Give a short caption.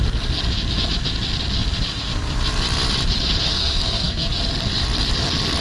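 Dirt bike engine running under way on a rough trail, its revs rising and falling, with heavy wind rumble on the bike's camera microphone.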